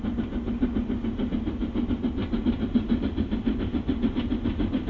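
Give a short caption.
Steam locomotive running with its train, a steady working sound that grows gradually louder as it approaches.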